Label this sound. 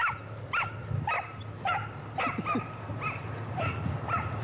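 dog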